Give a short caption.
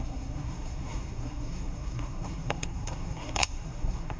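Small screwdriver scraping and clicking against a cigarette lighter socket as it pushes in the socket's retaining clip: a handful of short sharp clicks.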